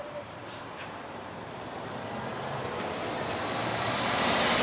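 MAN coach driving past at close range: the sound of its diesel engine and tyres grows steadily louder and is loudest near the end, as the coach passes by.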